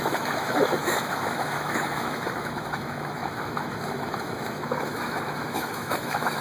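A person's feet and a dog's legs splashing and sloshing through shallow flood water, an irregular patter of small splashes.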